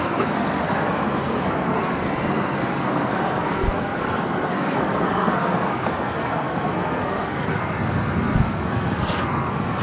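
Steady wind noise on the microphone outdoors, a continuous hiss and low rumble with no distinct events.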